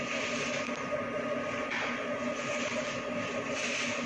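Steady mechanical hum with a faint hiss, and a light tap a little under two seconds in.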